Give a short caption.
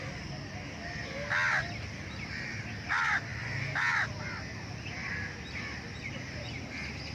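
A crow cawing repeatedly.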